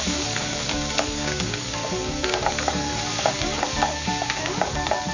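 Seasoned baby clam (hến) meat dropped into hot oil and fried shallots in a wok, sizzling at once as it hits the pan, then frying steadily while it is stirred and tossed, with repeated clicks and scrapes on the pan.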